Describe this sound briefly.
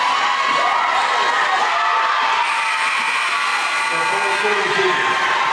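A basketball being dribbled on a hardwood court under a continuous noise of a cheering, shouting gym crowd.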